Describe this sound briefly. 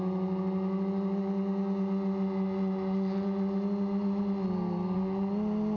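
Multirotor drone's electric motors and propellers whining steadily in flight, heard from a camera mounted on the drone.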